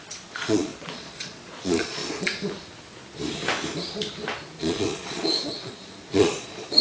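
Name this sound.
puppy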